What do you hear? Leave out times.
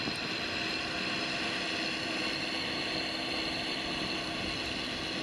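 Radio-controlled model Claas Xereon 5000 tractor driving through snow: a steady whine of its drive motor and gearing, made of several tones that slide up and down as it changes speed.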